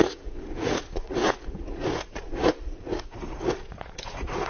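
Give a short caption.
Crushed ice being crunched and chewed close to the microphone: a rapid, continuous run of crisp crunches.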